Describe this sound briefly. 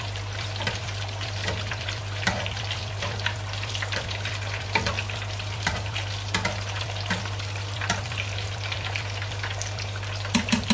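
Whole chicken deep-frying in a pot of hot oil.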